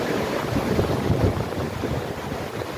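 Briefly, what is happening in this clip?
River rapids rushing and churning around boulders, a steady whitewater noise, with wind gusting on the microphone in low rumbles.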